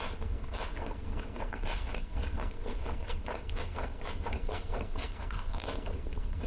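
A person chewing a mouthful of grilled pork close to the microphone: short, wet crunching clicks a few times a second, with one sharper crunch about two-thirds of the way through.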